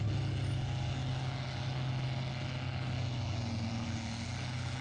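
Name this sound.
tractor engine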